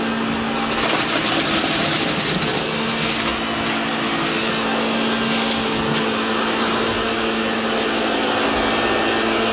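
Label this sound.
vacuum cleaner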